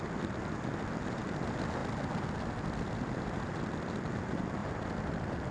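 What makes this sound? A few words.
wind noise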